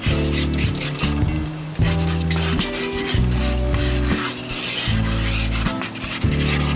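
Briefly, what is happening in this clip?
Soft pastel stick scraping across abrasive sanded pastel paper (UART) in repeated short strokes, a dry, gritty rubbing as the underpainting is blocked in.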